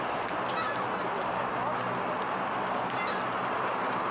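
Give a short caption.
Steady outdoor background noise, a even hiss with no single clear source.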